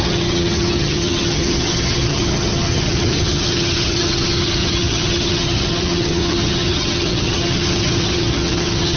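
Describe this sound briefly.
Gravity-feed paint spray gun hissing steadily as it lays paint onto a motorcycle fender, over a constant low hum and rumble.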